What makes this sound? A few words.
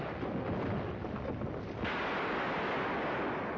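explosion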